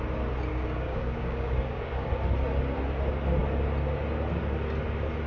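Engine of a homemade forestry forwarder running steadily with a low rumble.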